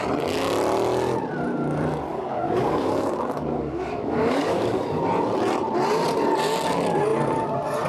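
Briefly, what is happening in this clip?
Several pickup truck engines revving hard during burnouts, their pitches climbing and dropping over one another without a break, over the hiss of tyres spinning on the pavement.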